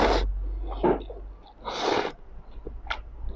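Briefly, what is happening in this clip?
Instant noodles being slurped and chewed.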